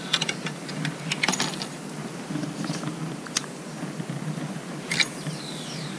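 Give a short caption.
Light, scattered clicks and ticks from a baitcasting reel being handled.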